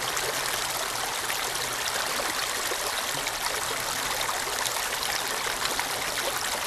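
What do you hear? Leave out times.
Shallow stream water running steadily over rocks.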